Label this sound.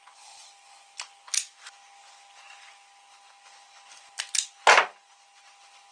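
metal parts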